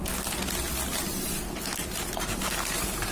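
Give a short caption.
Clear plastic packaging bag crinkling and rustling as hands open it and slide out a hot glue gun blister pack.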